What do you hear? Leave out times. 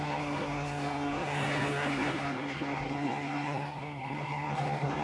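Vintage Ski-Doo snowmobile's two-stroke engine running at low speed with a pulsing beat.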